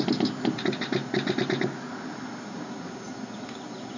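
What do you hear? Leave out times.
Restored Seeburg Model K 58-note pneumatic stack working under vacuum over a steady motor hum.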